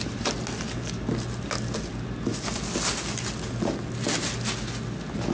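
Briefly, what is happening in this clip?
Plastic shrink wrap being torn and peeled off a vinyl LP box set.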